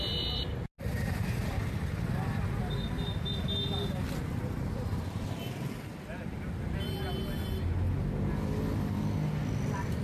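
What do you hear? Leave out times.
Street traffic with motorcycles going past and a few short vehicle horn toots, over indistinct voices.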